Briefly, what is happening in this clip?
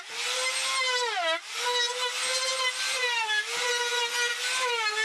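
Compact trim router running at a high whine and cutting along the edges of a hardwood board, its pitch sagging again and again as the bit bites into the wood and recovering between passes.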